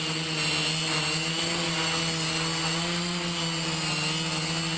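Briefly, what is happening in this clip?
FPV quadcopter's electric motors and propellers buzzing steadily as heard from its onboard camera, the pitch wavering with throttle changes.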